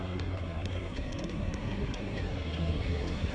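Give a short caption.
Steady rumble of road and traffic noise heard from a moving camera, with scattered light clicks throughout.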